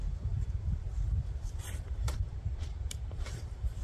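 Low wind rumble on the microphone, with a few sharp snaps as rhubarb leaves are cut from their stalks.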